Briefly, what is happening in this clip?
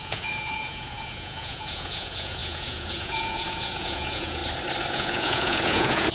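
Outdoor ambience pieced together from several takes that change abruptly.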